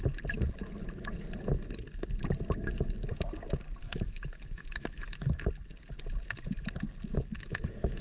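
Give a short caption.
Underwater sound picked up with the microphone submerged: muffled water movement and low rumble, with many sharp clicks and crackles all the way through.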